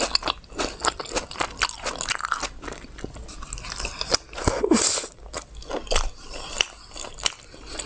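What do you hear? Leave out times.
Close-miked eating sounds: a person chewing and biting soft rumali roti dipped in chaap masala gravy, with a dense run of small mouth clicks and crunches.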